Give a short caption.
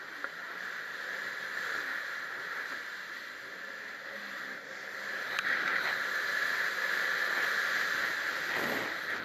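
Jet ski running at speed across open water, heard from on board: a steady rush of water, engine and wind on the microphone.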